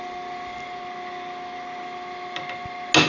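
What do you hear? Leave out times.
Steady hum of shop machinery with a few fixed tones.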